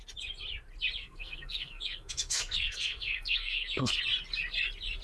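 A colony of budgerigars chirping and chattering in many quick high notes, with two short knocks among them, the louder a little past three and a half seconds in.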